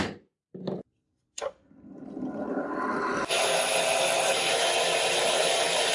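Three dull knocks about a second apart as the metal strip is struck, then a bench drill press starting to run, rising over a second or so, and from about halfway in running steadily as its bit drills through the thin steel strip.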